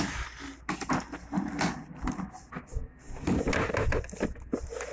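Irregular plastic knocks and clatters of a toy kitchen being handled, its oven door and parts bumped and moved, with the loudest cluster about three and a half seconds in.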